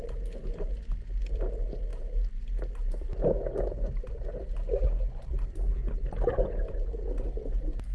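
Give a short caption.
Muffled underwater sound through an action camera's waterproof housing: water moving and gurgling past the camera over a steady low rumble, with irregular swells and light clicks.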